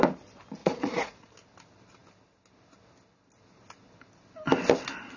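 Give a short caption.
Handling noises close to the microphone.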